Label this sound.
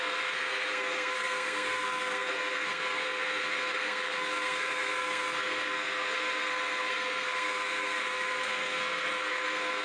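lathe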